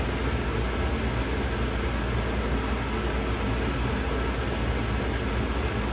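Steady room noise: an even hiss with a low hum underneath, unchanging throughout.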